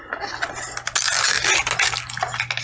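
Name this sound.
packaging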